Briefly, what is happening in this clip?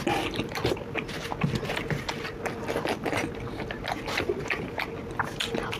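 Fast eating of dahi bhalla, yogurt-soaked lentil fritters: metal spoons scraping and clicking on paper plates, with close chewing and biting mouth noises. A faint steady hum sits underneath.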